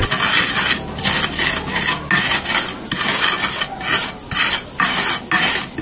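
Crisp fried garlic chips crunching under a pestle that knocks and grinds them against a clay cobek mortar, in uneven strokes.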